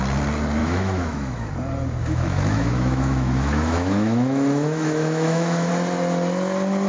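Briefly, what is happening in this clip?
Sporting trials car engine climbing a muddy wooded hill.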